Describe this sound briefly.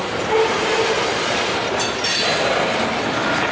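Freight train covered hopper cars rolling past close by, with steel wheels clattering and rumbling on the rails.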